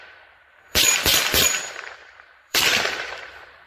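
Rossi RS22 .22 LR semi-automatic rifle firing CCI Mini-Mag copper-plated hollow points: three quick shots about a third of a second apart, then a fourth about a second later, each followed by a fading echo. The action cycles every round without a hitch.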